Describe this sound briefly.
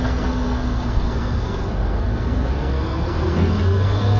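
Crane engine running while a sailboat hangs from its cables.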